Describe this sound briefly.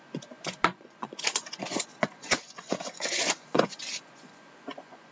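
Cellophane shrink wrap being torn and peeled off a trading card box, crackling in dense bursts. Light knocks come from the cardboard box being handled.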